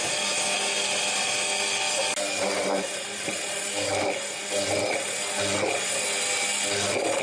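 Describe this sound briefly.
Benchtop hollow-chisel mortiser running.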